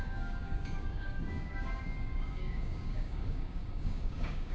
Dadu District, Taichung City - Coastal Line (TRA)
Coastal Line (TRA), from Jhueifen station to Dadu Station
Taichung City, Taiwan, 19 January, ~10:00